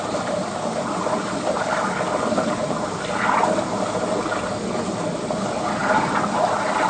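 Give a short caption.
Water running steadily in the pool, a constant rushing with small surges.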